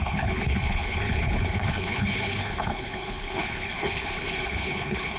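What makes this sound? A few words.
fire truck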